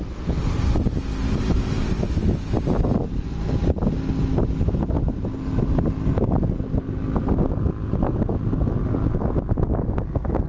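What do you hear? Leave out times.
Wind buffeting the microphone over the steady low drone of a tour boat's engine.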